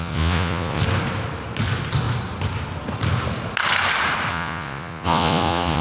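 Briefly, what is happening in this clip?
Basketball bouncing on a hardwood gym floor, a string of irregular thumps.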